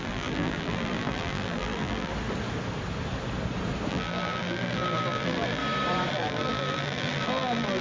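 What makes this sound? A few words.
reversing alarm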